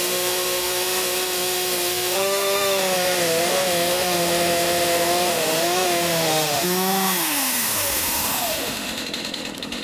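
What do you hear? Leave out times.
Two-stroke chainsaw ripping a log lengthwise, running steadily under load.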